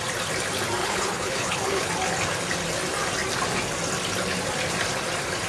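Steady outdoor background noise, a constant hiss-like haze, with faint indistinct voices in it.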